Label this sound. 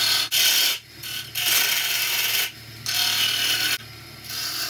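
wood lathe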